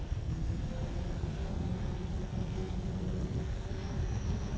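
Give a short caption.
DJI Phantom 4 quadcopter hovering close by, its propellers giving a steady hum, under heavy wind rumble on the microphone.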